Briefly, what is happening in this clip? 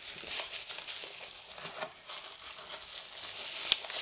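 Plastic packaging, including a bubble-wrap bag, crinkling and rustling as it is handled and shifted about in a cardboard box.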